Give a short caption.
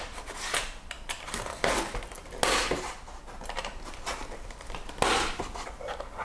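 Cardboard box being handled and opened: flaps rubbing and scraping, with irregular knocks and thunks as the box is turned over and the RC toy car is taken out.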